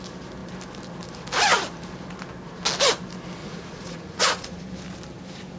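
Zipper of a grey zip-up hoodie being pulled, three short quick zips about a second and a half apart.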